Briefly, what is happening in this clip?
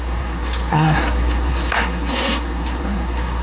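Metal chopsticks and a spoon clinking and tapping against ceramic bowls and plates: scattered light clicks with a few louder knocks, over a steady low hum.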